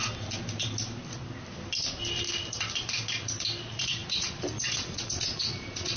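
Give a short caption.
Cooking oil heating in an aluminium kadai on a gas burner, crackling and spitting in quick, irregular ticks over a low steady hum.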